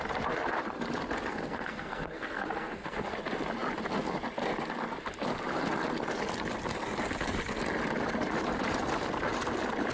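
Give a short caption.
Mountain bike descending a rocky, gravelly trail: tyres rumbling and crunching over stones and the bike rattling, with frequent sharp knocks, under a steady rushing noise on the body-mounted camera's microphone.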